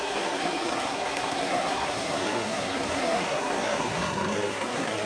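An engine running at a steady speed, with faint voices in the background.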